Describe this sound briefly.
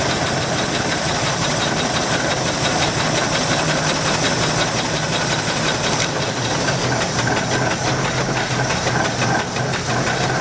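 Steam donkey engine running steadily as it winches in its cable to yard a choked log.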